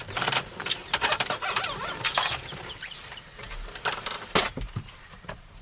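A quick, irregular series of sharp clicks, knocks and a jingling metallic rattle, busiest in the first half and thinning out near the end: fishing tackle and a freshly caught fish being handled in a boat.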